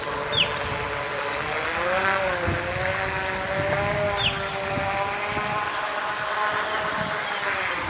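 Radio-control model float plane's motor running at low throttle as it taxis on the water: a steady buzzing whine whose pitch dips and comes back up about two seconds in.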